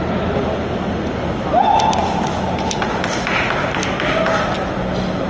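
Stadium ambience: a steady background murmur, with a single call or shout about one and a half seconds in that rises and then holds for about a second. After it come scattered short, sharp taps.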